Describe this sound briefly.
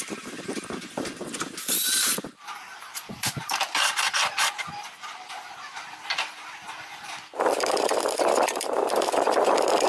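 Aluminium machine parts being handled and fitted: two short bursts of an electric drill driving screws.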